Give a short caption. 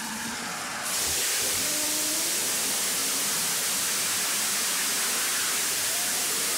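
Static test firing of a 5 kN bi-propellant rocket engine.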